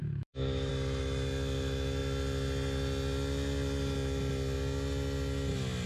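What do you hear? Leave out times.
Small single-cylinder pit bike engine running.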